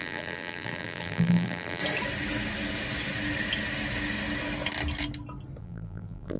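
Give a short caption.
Water hissing steadily into a toilet tank through a newly fitted Fluidmaster fill valve after the supply is turned on.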